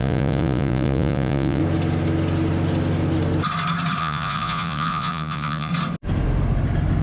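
John Deere 2950 tractor's six-cylinder diesel engine running steadily under load while pulling a hay rake. Its sound changes about three seconds in and cuts out for an instant near seven seconds, then carries on.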